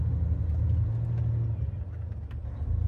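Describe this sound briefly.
Semi-truck's diesel engine running as the truck rolls slowly, a steady low rumble heard from inside the cab, with a few faint clicks.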